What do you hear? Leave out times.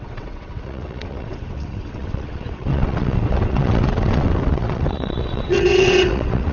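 Royal Enfield Classic 350's single-cylinder engine running as the bike rides along.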